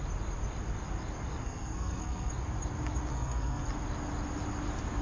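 Outdoor ambience: a steady low rumble with a thin, steady high-pitched insect trill above it, and one sharp click near the end.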